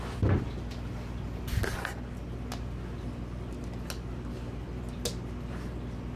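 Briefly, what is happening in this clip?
Scattered clicks and knocks of a pit bull puppy moving about on a hardwood floor and rug, with camera handling noise.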